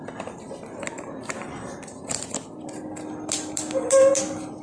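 Plastic clicks and rattles of a helmet chin-strap buckle and strap being worked by hand, with a few sharp clicks about three and a half to four seconds in.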